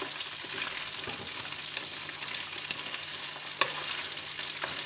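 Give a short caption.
Shrimp with lemongrass and ginger sizzling in oil in a pan, a steady hiss, with frequent clicks of chopsticks against the pan as the food is stirred.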